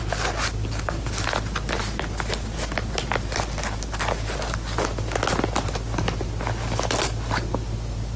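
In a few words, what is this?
crinkling material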